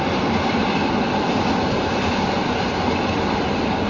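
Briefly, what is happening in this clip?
Steady running noise of a moving Venice Simplon Orient Express passenger carriage, heard from inside the compartment.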